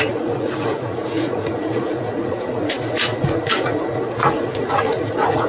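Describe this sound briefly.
Chickpea masala gravy simmering in a frying pan: scattered small pops and crackles over a steady low hum.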